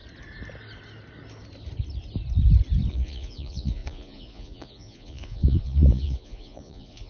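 Muffled hoofbeats of a horse trotting on a sand arena, in small clusters of dull thuds, with small birds chirping in the background.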